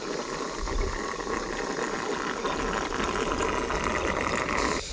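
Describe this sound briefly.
Thin stream of water trickling and splashing steadily down a rock crevice, heard up close.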